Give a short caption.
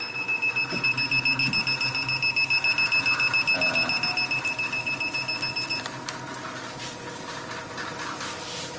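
Vibra-Trim VT400 twin-motor vibration platform running hard under a standing user's weight.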